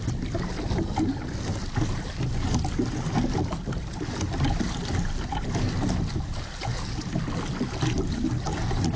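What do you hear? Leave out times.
Wind buffeting the microphone over choppy sea, with waves splashing and sloshing against the hull of a small outrigger boat.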